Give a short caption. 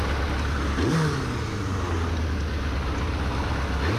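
2001 Suzuki Bandit 600's inline-four engine under way, accelerating through the gears.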